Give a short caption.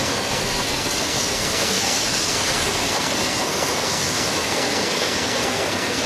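Freight cars (boxcars, covered hoppers and gondolas) rolling past at close range: a steady, loud rumble, with steel wheels clattering on the rails.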